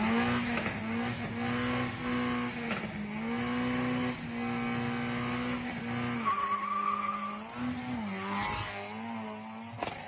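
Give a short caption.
Car engine revving hard in several long pulls held at high revs.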